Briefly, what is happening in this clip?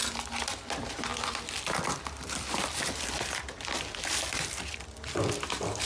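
Yellow padded paper mailer envelope being handled and opened, its paper crinkling and rustling in uneven, sudden strokes.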